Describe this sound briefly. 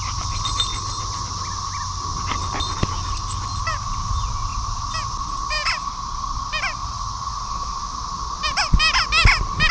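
Dog biting a rubber squeaky toy.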